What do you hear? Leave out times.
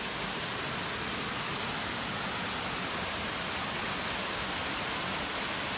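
Steady rush of a waterfall's falling water, an even roar with no breaks.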